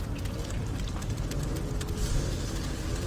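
Eggs frying in oil on a wide flat griddle pan: a steady sizzle, with a metal spatula scraping and clicking against the pan. The sizzle grows louder for a moment about two seconds in.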